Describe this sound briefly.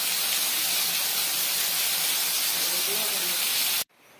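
Heavy rain pouring down as a dense, steady hiss.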